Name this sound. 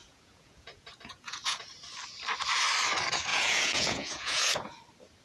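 paper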